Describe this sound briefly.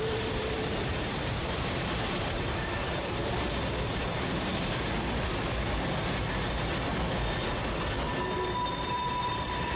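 Freight cars rolling past on an elevated steel trestle: a steady rumble and rattle of wheels over the rails, with short, high wheel squeals coming and going.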